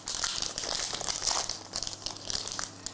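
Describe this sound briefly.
Foil wrapper of a 2022 Upper Deck Marvel Fleer Avengers trading-card pack being torn open and crinkled by hand.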